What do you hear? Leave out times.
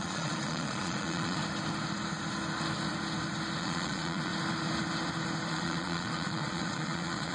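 John Deere combine running steadily while harvesting soybeans: an even engine drone with a constant low hum and no change in pitch.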